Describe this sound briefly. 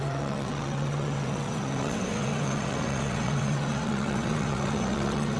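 Ford farm tractor's diesel engine running steadily under load as it hauls a heavily laden sugarcane trolley past, getting a little louder as it approaches.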